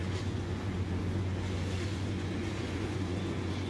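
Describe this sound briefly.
Freight train hauled by several diesel-electric locomotives rolling past.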